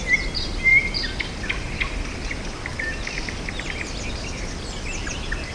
Chernobyl Zone, Ukraine - Malenki-Minki / Storm
the end of storm in the Chernobyl Zone.
Zoom H4, soundman